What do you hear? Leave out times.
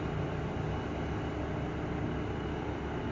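Mobile crane engine running steadily while hoisting a load.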